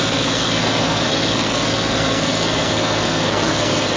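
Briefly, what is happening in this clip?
Off-road trial truck's diesel engine running steadily.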